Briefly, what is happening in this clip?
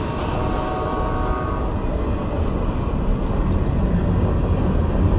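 Freight train cars rolling past close by: a steady rumble of steel wheels on the rails, with wheel squeals rising and fading several times.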